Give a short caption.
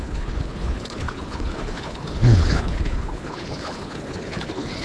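Lake water sloshing and lapping with wind on the microphone and scattered small clicks.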